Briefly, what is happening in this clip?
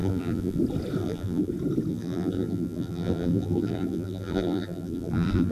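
Small sea waves sloshing against the rocks of a seawall, with wind buffeting the microphone; the sound rises and falls unevenly.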